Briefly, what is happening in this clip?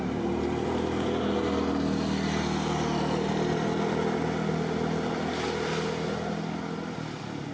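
A motor vehicle passing.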